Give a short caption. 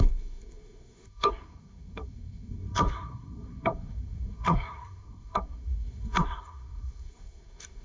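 A log set down with a heavy thud.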